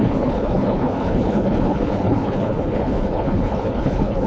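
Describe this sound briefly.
A car driving at steady speed: constant road and engine rumble.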